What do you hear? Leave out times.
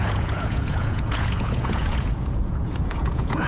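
Wind rumbling on the microphone, with water lapping and splashing around a kayak as a hooked speckled trout thrashes at the surface beside it.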